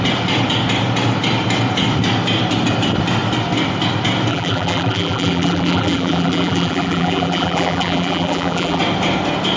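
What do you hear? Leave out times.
Yamaha YB 100's single-cylinder two-stroke engine idling steadily, with a fast, even beat.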